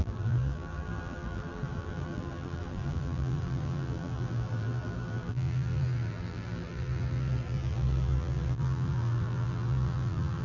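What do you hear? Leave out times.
Small tiller outboard motor on an aluminium jon boat running steadily under way, with water rushing past the hull.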